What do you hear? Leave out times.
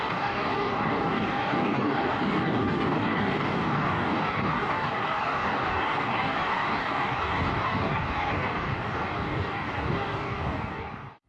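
A pair of diesel locomotives passing.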